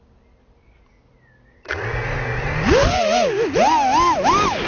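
FPV racing quadcopter's motors and propellers starting suddenly about two seconds in, heard from the quad's own camera. The whine then rises and falls in pitch again and again as the throttle is worked through takeoff and low flight.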